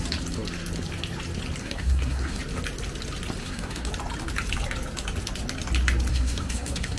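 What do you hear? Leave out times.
Outdoor garden ambience: a low wind rumble on the microphone that swells several times, with a scatter of small clicks and crackles throughout.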